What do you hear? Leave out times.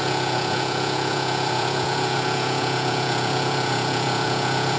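Ferrari 430 Scuderia's V8 idling steadily at a constant pitch, with no revving.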